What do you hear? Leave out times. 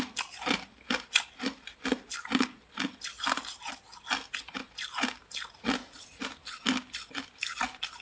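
Hard clear ice being bitten and chewed close to the microphone.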